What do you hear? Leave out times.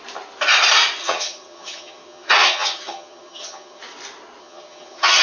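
Kitchen utensils and dishes knocking and clinking on a countertop in a few separate clatters.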